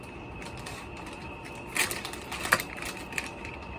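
Crinkling and rustling of MRE plastic and cardboard packaging being handled, with two sharper crackles about two seconds and just under three seconds in, over a steady background hiss.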